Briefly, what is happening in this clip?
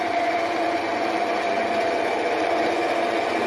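Wood lathe running with a steady hum while a hand-held turning tool cuts the neck of a stone pine vase.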